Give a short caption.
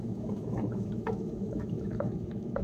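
Wind rumbling and buffeting on the microphone of a camera riding on a moving bicycle.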